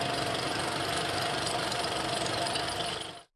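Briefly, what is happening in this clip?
Film projector running.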